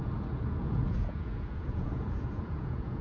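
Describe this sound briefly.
Steady low rumble of engine and tyre noise inside a car's cabin while it drives along a highway.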